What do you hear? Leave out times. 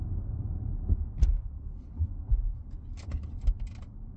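Low tyre and road rumble inside the cabin of an Audi Q4 40 e-tron electric SUV driving, with no engine sound.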